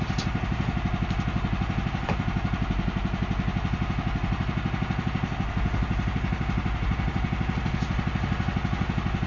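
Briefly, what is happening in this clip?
Portable bandsaw mill's gas engine running steadily at idle.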